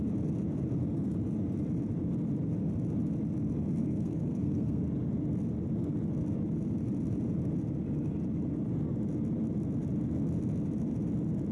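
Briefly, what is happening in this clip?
Steady cabin drone of a Boeing 737-800 in the climb after takeoff: its CFM56-7B turbofan engines and the rush of air over the fuselage, heard from inside the cabin as an even low noise.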